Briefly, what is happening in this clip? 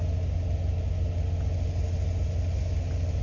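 Semi-truck's diesel engine idling steadily, a constant low rumble heard inside the sleeper cab.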